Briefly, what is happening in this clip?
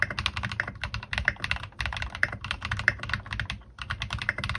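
Continuous fast typing on a Bahm Studio Droplet mechanical keyboard with lubed linear switches (Cherry MX Black housings with Tecsee Vintage stems) and Maxkey Ka keycaps: a dense run of keystrokes with a few short pauses.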